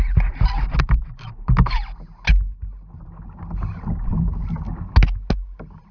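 Water sloshing against a kayak hull as the kayak is towed backwards by a hooked fish, with wind buffeting the microphone. Sharp knocks come from handling the rod, reel and camera.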